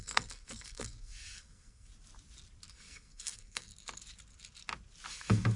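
Bass splashing and thrashing at the water's surface beside a kayak as it is grabbed by hand, a scatter of small splashes and knocks, with a loud thump near the end.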